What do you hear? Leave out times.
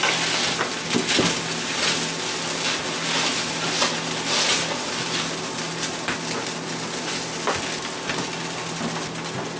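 Rice and beans sizzling in a hot frying pan as they are stirred with a wooden spoon.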